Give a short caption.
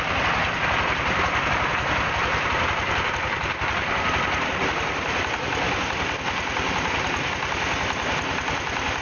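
Single-cylinder diesel engine driving a mobile corn sheller.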